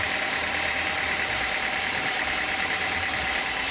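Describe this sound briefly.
Horizontal band sawmill sawing lengthwise through a log: the band blade cuts steadily through the wood over the machine's running, with a steady high whine that holds throughout.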